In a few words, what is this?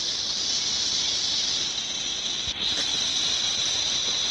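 cicada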